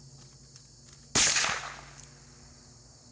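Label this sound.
rifle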